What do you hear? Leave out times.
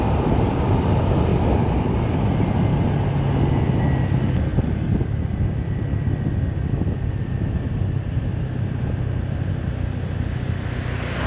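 Wind rushing over the microphone of a motorbike rider, over the low running of the motorbike's engine and road noise.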